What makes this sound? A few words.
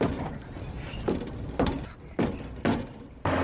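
knocks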